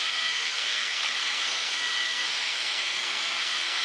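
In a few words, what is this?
sheep shears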